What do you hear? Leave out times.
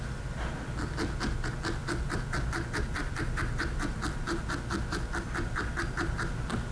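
Barbed felting needle stabbing repeatedly into wool on a small needle-felted figure.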